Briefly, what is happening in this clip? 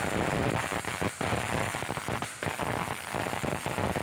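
MIG welding arc on mild-steel strip, set at about 154 amps, with a dense steady crackle.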